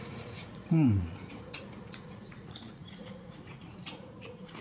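Mukbang eating sounds: a short falling vocal 'mm' about a second in, then scattered small clicks of a metal spoon and chopsticks against the noodle pot, along with mouth sounds as he chews a shrimp.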